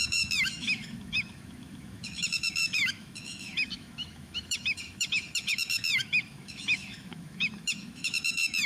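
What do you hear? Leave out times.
Red-wattled lapwing calling.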